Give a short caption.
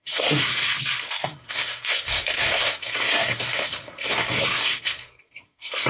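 Foil wrappers of trading card packs crinkling and tearing as they are opened, mixed with the light flicking of the cards being handled. It comes in long stretches broken by several short pauses.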